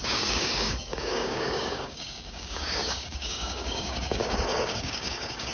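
Graphite pencil drawing on paper: a few longer scratchy shading strokes, then quicker back-and-forth strokes, about five a second, from a little past halfway.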